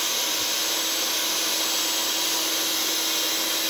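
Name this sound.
stand mixer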